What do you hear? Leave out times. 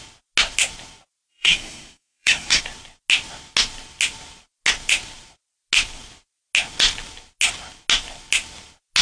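Finger snaps and hand taps playing a polyrhythm: two hands clicking against each other in an uneven, repeating pattern of sharp clicks.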